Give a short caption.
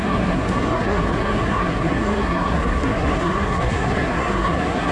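Washington Metrorail Kawasaki 7000-series train approaching through the tunnel into an underground station.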